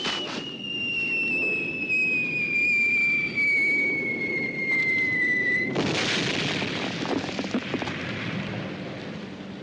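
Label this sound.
explosion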